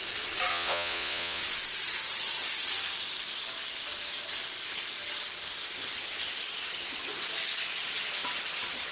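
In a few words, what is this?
stir-frying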